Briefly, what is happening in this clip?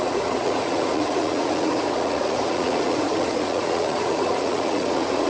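UV flatbed printer running: a steady fan-like rush.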